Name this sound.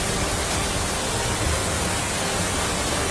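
floodwater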